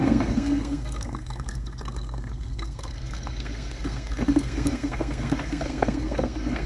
Sound effects > Objects / House appliances
MACHAppl-Samsung Galaxy Smartphone, MCU Coffee Percolator, Working, Looped Nicholas Judy TDC
A coffee percolator working. Looped.
gurgle, trickle